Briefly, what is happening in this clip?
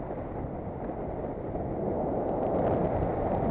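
Wind rushing over an action camera mounted on a glider in flight.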